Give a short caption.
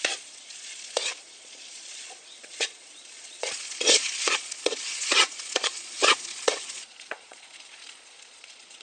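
Rice frying in a wok.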